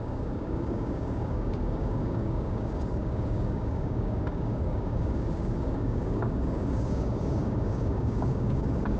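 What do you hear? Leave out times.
Car road and engine noise heard from inside the cabin through a dash cam while driving.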